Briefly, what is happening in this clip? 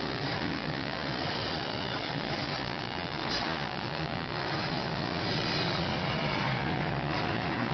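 A group of small motorcycle engines revving hard, loud and close, as the bikes pull away from a standing start.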